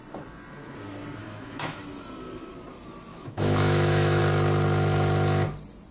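Philips 5400 bean-to-cup coffee machine brewing: a sharp click about one and a half seconds in, then its water pump hums steadily for about two seconds and stops.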